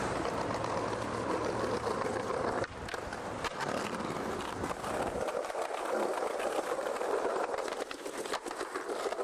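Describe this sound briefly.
Skateboard wheels rolling steadily over a concrete sidewalk, with a few sharp knocks along the way.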